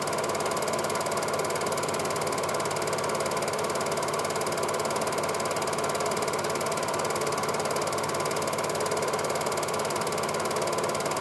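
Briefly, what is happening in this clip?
Cine film projector running: a steady, unchanging mechanical clatter of the film advance mechanism with motor hum.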